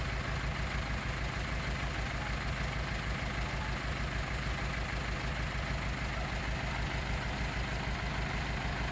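Heavy diesel engine idling steadily, with an even low throb.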